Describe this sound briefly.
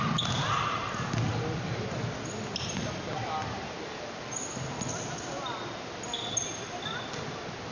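Basketball game on a wooden gym floor: a ball bouncing and thudding, sneakers squeaking, and players' voices ringing in a large hall.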